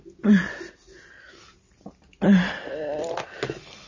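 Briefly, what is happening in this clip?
A person's mouth noises.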